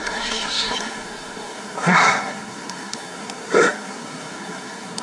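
A man huffing out two short, forceful breaths, about a second and a half apart, straining on a heavily bent rod while fighting a big catfish.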